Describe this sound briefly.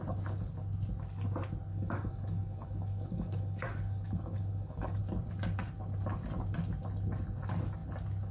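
Chicken tinola broth bubbling in an open pan over a steady low hum.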